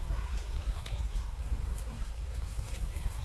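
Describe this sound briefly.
Steady low background hum with a few faint bird chirps and light clicks from a vinyl pinstripe strip being handled as its backing paper is picked loose.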